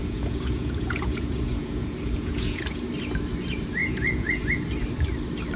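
Steady low hum of a pool pump with water trickling and splashing from the hose circulation driving an Intex automatic pool cleaner. A bird chirps four quick times about three and a half seconds in, then gives a run of higher chirps near the end.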